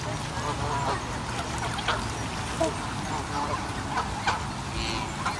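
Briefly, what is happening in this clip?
A flock of Canada geese honking on and off, in short scattered calls.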